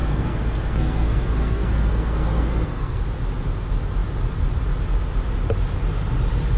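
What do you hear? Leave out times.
Tour boat's engine running steadily, a low drone heard from on board as the boat cruises along the river.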